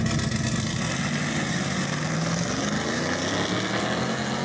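Engines of a Plymouth Barracuda and a Pontiac Trans Am on a drag strip start line, running steadily and then revving up as the cars launch about three seconds in, the pitch climbing as they accelerate away.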